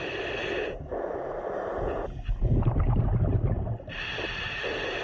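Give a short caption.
Scuba diver breathing through a regulator underwater: each inhalation hisses through the demand valve.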